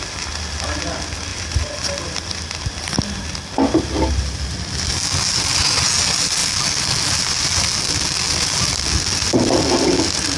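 Quinoa tortilla batter frying in a lightly oiled pan. It is faint at first, with two light knocks a little after three seconds in, then the sizzle grows loud about five seconds in and keeps going.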